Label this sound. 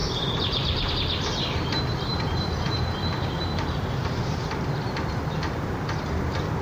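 songbird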